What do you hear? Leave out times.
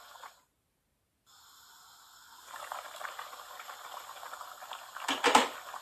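Salmon fish-head curry simmering in a pan, a steady soft bubbling.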